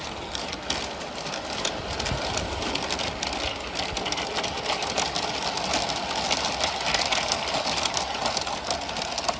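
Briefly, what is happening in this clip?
Bachmann G-scale model train with the black Diesel shunter passing with tank wagons: the hum of its electric motor and the wheels running on the track, with many light clicks as they pass over the rail joints.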